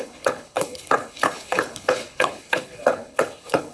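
A long wooden pestle pounding leafy greens in a carved wooden mortar: a steady rhythm of sharp knocks, about three a second.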